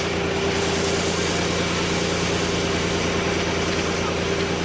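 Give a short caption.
An engine running steadily at one speed, a droning hum under a loud, even rush of noise.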